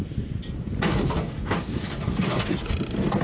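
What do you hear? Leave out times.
Scattered knocks and scuffs of someone climbing a wooden ladder in a tight timbered shaft, boots and body bumping against rungs and timbers.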